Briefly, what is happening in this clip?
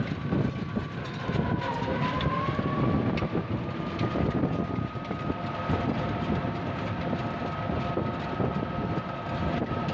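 Ride in an open-sided passenger three-wheeler.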